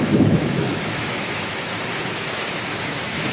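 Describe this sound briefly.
Heavy rain falling steadily in a thunderstorm, with several rolls of thunder rumbling underneath.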